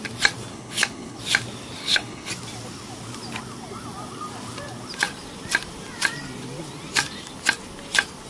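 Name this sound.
knife chopping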